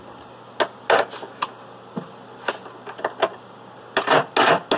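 Scattered sharp metallic clicks and clinks of a cutter being changed by hand in a mini mill's drill chuck. A few single ticks come first, then a louder cluster of clicks about four seconds in.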